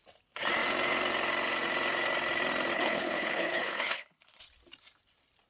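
Milwaukee Sawzall reciprocating saw with an axe blade cutting through a tree branch, running for about three and a half seconds with a steady whine, starting and stopping abruptly.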